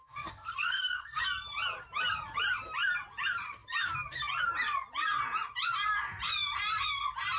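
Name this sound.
puppy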